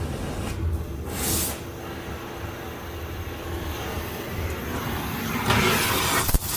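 Gas torch hissing briefly about one and a half seconds in, then burning about five and a half seconds in with a loud steady hiss as it heats the steel frame rail.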